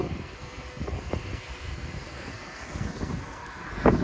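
Wind buffeting the microphone in uneven low gusts, with a faint steady hum underneath.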